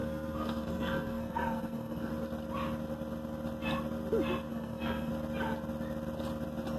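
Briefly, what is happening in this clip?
Steady electrical mains hum of several pitches, with scattered faint short clicks and rattles over it.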